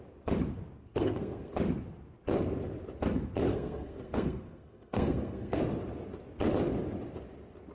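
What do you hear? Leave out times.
A consumer fireworks cake.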